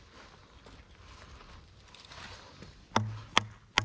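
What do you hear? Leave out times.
Hammer driving a nail into a wooden board.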